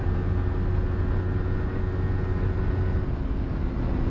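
Motorcycle engine running at a steady pitch while riding, over a rush of wind and road noise; the engine note dips slightly just after the start and eases lower near the end.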